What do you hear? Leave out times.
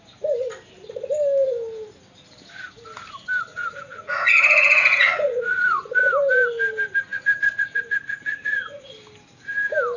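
A caged Barbary dove (puter) cooing, low two-part rising-and-falling coos again and again. A smaller caged bird sings over it with rapid runs of high chirps and a few drawn-out whistles.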